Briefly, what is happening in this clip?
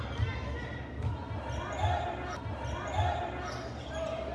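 Basketball bouncing on a hardwood gym floor during play, a run of irregular thuds. Scattered players' and spectators' voices echo in the large gym.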